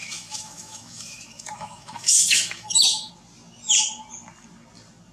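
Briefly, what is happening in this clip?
Short, high-pitched chirping and squeaking animal calls.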